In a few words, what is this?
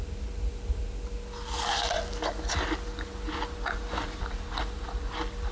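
room tone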